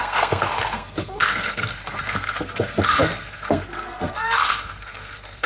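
Dry cat food rattling in a plastic container as it is scooped out, with short clicks throughout and a cat meowing once about four and a half seconds in.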